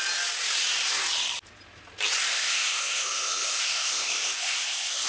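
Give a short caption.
An angle grinder cutting steel angle in two long runs.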